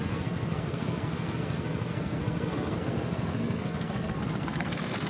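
Touring motorcycle's engine idling steadily, heard from its pillion seat.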